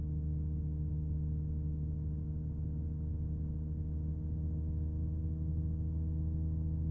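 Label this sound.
aircraft engine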